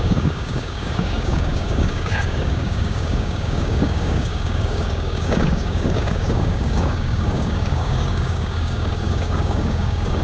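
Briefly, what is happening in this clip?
BMW F800GS parallel-twin engine running with a steady low note while the motorcycle rides over a rocky dirt trail, with frequent knocks and rattles from the rough ground.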